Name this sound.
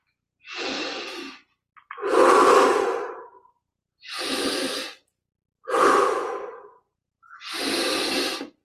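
breathing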